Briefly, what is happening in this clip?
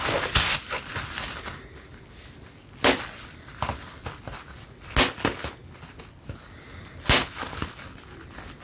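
Bubble wrap being popped by hand, one bubble at a time.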